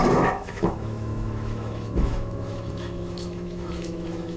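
A low steady hum made of several held tones, with a sharp click about a second in and a soft thump about two seconds in.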